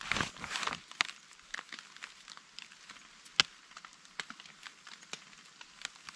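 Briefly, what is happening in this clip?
A paper coffee sachet torn open by hand.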